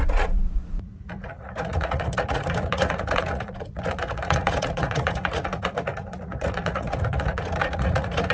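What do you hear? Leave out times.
Continuous fast typing on a JUKI Celavi FK212-JS keyboard with Topre Hipro switches and 25 g domes, a dense run of soft key clacks.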